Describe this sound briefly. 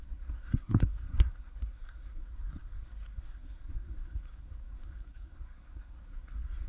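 Mountain bike riding fast down a dirt and gravel forest trail, heard from a GoPro on the bike or rider: a continuous low rumble of tyres and air rush, broken by many sharp rattles and knocks as the bike hits bumps and roots.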